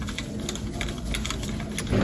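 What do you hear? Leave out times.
Scattered light metal clicks and clinks of hand tools and fittings as a compression gauge's hose adapter is unscrewed and fitted to the next cylinder of a diesel engine.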